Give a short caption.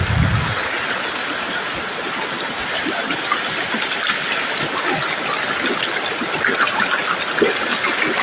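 Shallow rocky stream rushing steadily over boulders.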